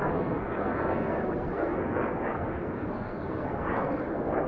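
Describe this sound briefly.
Dassault Rafale C's twin Snecma M88 turbofan engines heard from a distance during a low display pass.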